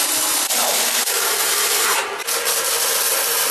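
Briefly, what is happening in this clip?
Hobart MIG wire-feed welder arc crackling and sizzling steadily as a bead is laid, with a couple of brief breaks in the arc.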